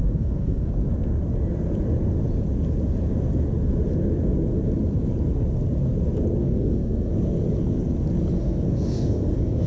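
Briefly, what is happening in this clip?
Wind buffeting the camera's microphone, a steady loud low rumble, with a few sharp clicks scattered through it.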